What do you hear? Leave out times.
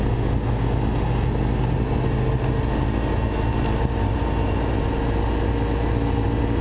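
A motor vehicle's engine running steadily while driving.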